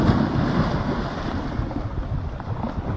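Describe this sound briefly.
Muddy floodwater rushing past an eroding riverbank, with wind buffeting the microphone. Chunks of the undercut earth bank collapse and splash into the river.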